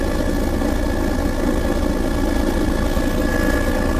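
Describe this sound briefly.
Steady drone of a low-flying survey aircraft's engine, heard from inside the cabin, with a thin steady whine above it.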